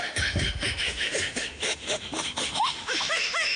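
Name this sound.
laughter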